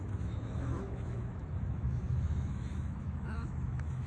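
Steady low engine-like rumble in the background, with two brief faint squeaks about a second in and near the end.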